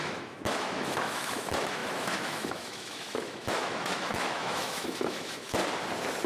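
Fireworks going off: sharp bangs of aerial shells and firecrackers at irregular intervals, about one every second, over a steady crackle of many more fireworks.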